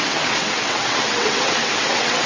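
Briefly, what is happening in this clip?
Waterfall pouring down into a rock gorge: a loud, steady rush of falling water.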